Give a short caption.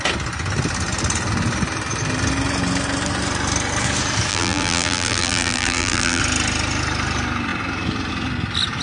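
Diesel tractor engine working under load as the tractor pushes and levels soil with its rear blade.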